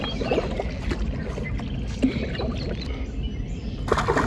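A hooked largemouth bass thrashing and splashing at the water's surface for about half a second, about four seconds in, over a steady low rumble.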